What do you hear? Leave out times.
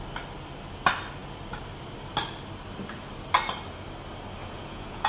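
Metal spoon clinking against a glass bowl while stirring a dry crushed-biscuit mix.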